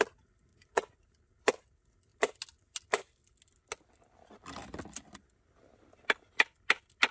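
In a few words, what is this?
wood batoning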